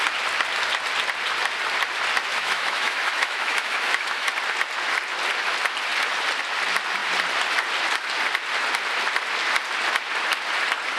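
Audience applauding: dense, even clapping that holds steady throughout.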